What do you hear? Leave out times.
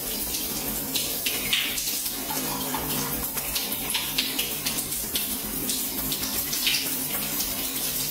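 Water from a waterfall shower head spraying steadily and splashing over hands held in the stream and cupped to catch it.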